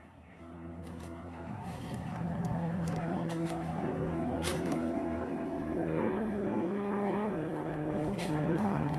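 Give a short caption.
A passing engine-driven vehicle droning.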